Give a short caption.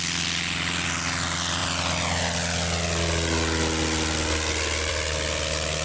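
A Bücker Bü 180 Student's 60 hp Walter Mikron inverted inline engine runs steadily at lower power.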